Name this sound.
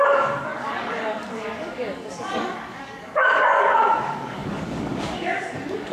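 dog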